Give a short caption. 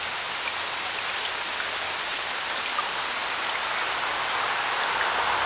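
Shallow stream running over stones.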